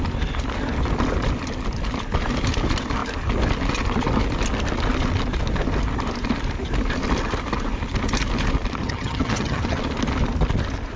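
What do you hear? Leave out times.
Mountain bike riding a rough trail: tyres rolling and the bike rattling, with frequent sharp knocks, over steady rumbling wind noise on the camera microphone.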